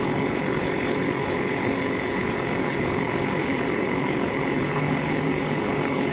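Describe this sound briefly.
Steady electric hum with a thin high whine over it, unchanging throughout.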